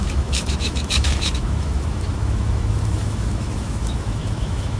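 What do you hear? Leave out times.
Ferrocerium rod being struck to throw sparks onto tinder.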